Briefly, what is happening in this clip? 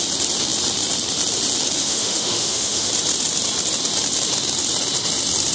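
Fireworks barrage: many shells bursting in quick succession, blurring with crackle into one steady roar.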